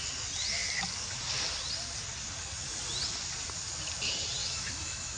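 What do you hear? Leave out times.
Macaque calls.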